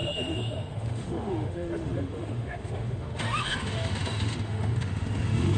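People talking among themselves, with a steady low hum underneath; a hiss comes in about halfway through.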